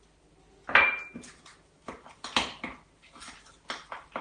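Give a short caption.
A metal spoon clinking against a ceramic mug while stirring nuts into mug-cake batter.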